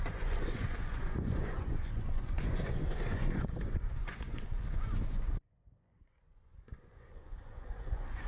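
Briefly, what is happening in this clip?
Skateboard wheels rolling over a concrete skatepark, a steady gritty rumble.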